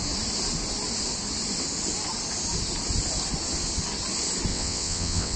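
Steady high-pitched chorus of insects in the trees and shrubs, holding an even level throughout, over a faint low rumble of wind on the microphone.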